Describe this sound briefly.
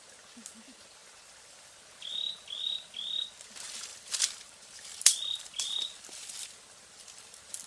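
Dry wooden sticks snapping and knocking in scattered sharp cracks.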